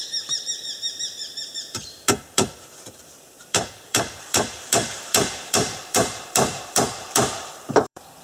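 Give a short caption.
A hammer drives nails into wooden roof boards.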